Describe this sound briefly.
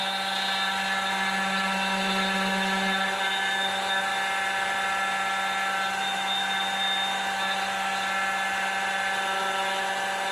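Electric router on a manual copying machine running steadily with a small engraving bit cutting a groove into a wooden board.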